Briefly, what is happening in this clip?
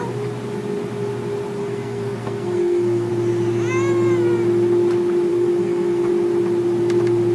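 Airbus A330-300 cabin noise while taxiing.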